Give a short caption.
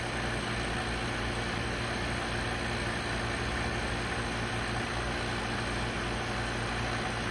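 Inficon Vortex Dual refrigerant recovery machine running steadily as it pumps refrigerant out of the rooftop unit's leaking circuit into a recovery tank, against a high-side pressure of about 300 psi.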